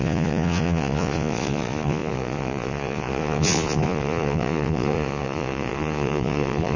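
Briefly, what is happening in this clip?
Indian Railways WDM-3A diesel locomotive passing close on the next track.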